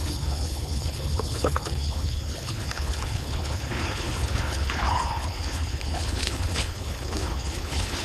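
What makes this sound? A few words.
animal call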